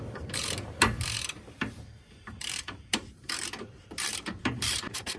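Hand ratchet wrench clicking through repeated back-and-forth strokes as it tightens the lower mounting bolt of a new front shock absorber.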